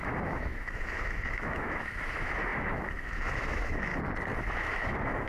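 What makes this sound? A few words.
skis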